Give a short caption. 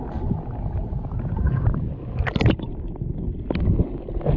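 Muffled underwater sound picked up by a submerged camera: water churning and gurgling around swimmers.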